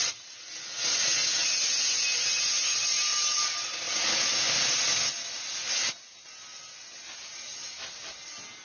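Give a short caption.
Evolution chop saw starting up and cutting through steel stock, throwing sparks.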